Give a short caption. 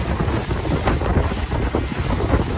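Panga's outboard motor running under way through rough swells, with heavy wind buffeting the microphone and the hull knocking and splashing over the waves.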